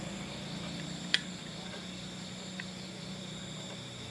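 A steady low hum and a faint, steady high whine, with one sharp click about one and a half seconds in and a lighter tick near three seconds, as a circuit board is handled by hand.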